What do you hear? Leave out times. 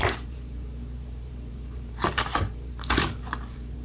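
Packaging being torn open and crinkled by hand.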